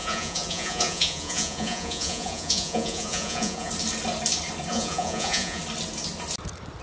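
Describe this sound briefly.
Shower water spraying steadily behind a wet glass shower door.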